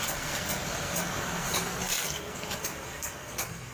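A motor vehicle engine running steadily, easing off a little after about two seconds, with scattered light metallic clicks and clinks of hand tools.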